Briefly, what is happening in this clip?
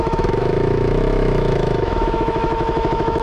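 KTM RC sport bike's single-cylinder engine idling with a rapid, even pulsing, while a steady high-pitched tone holds over it.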